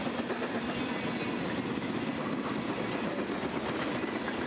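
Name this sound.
freight train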